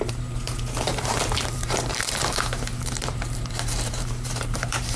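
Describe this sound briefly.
Plastic packaging of nori seaweed sheets crinkling in repeated spells as a clear plastic bag is opened and handled and a sheet is taken out.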